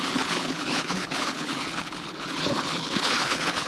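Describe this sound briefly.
Dense rustling, crackling noise with many small clicks, over a steady low buzz from a swarm of agitated giant honeybees around the nest.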